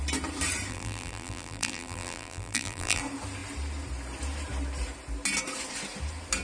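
Tuna pieces sizzling as they fry in hot coconut oil, stirred with a metal slotted spoon that scrapes and clinks against the pan about seven times.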